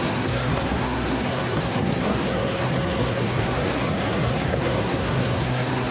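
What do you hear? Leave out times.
Steady, unbroken roar of Niagara's American Falls mixed with a tour boat's engine running. There are no breaks or changes.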